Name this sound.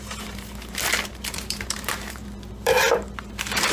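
plastic bag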